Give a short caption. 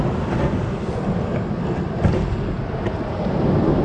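Wind buffeting the microphone over the steady wash of surf around the tide pools.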